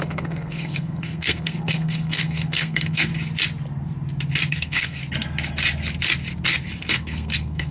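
Hand-twisted pepper grinder cracking peppercorns: a run of irregular, gritty clicks as the grinder is turned back and forth, over a steady low hum.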